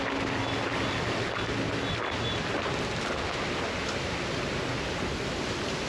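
Footsteps on a gravel path, a handful of irregular steps, with a faint steady hum that stops partway through.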